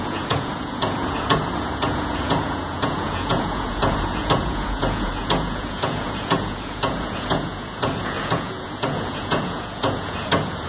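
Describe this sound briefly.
Spring-wound laser-cut wooden pendulum clock (Robotime kit) ticking evenly.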